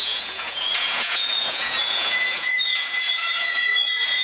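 Jean Tinguely's Heureka kinetic sculpture running: its scrap-iron wheels and linkages squeal with several steady high tones, over a continuous metallic clatter with repeated knocks.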